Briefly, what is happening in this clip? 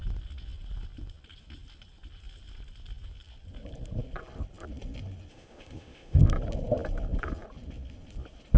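Underwater water noise picked up by a submerged camera.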